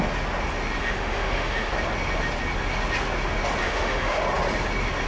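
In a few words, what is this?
bowling pins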